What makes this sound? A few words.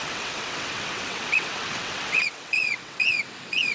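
oystercatcher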